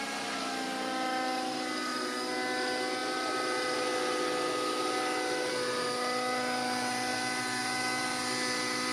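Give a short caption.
O.S. MAX-55HZ two-stroke glow engine and rotor of a JR Vibe 50 RC helicopter running at flying speed.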